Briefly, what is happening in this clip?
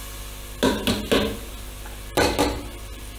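A metal spoon clanking and scraping against an aluminium pressure cooker as lentils are stirred into the masala.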